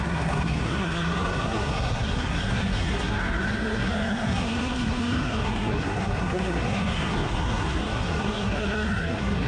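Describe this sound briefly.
IAME X30 125cc two-stroke kart engine under racing load.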